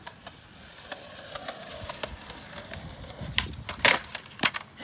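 Skateboard wheels rolling on concrete, then a quick run of sharp wooden clacks as the deck strikes the ground and steps during a trick. The loudest clack comes about four seconds in.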